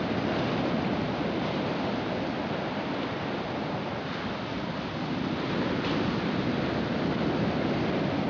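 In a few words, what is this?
ocean waves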